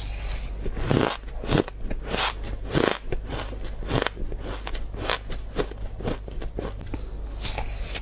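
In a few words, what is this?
ice eating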